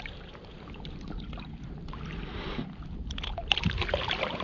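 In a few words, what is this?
water splashing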